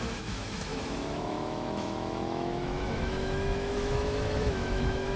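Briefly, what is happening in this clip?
Shelby Super Snake Mustang's supercharged V8 accelerating hard, its pitch rising again and again as it revs up through the gears, dropping back at each shift.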